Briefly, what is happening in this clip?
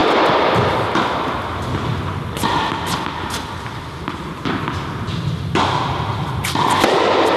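Tennis serves on an indoor court: two sharp racket-on-ball hits, each ringing on in the hall's echo, with lighter ball bounces on the court between them.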